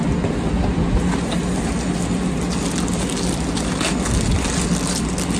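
Plastic packaging rustling as a plastic-wrapped rolled diamond painting canvas is slid out of its bag across a table, with a light knock about three and a half seconds in.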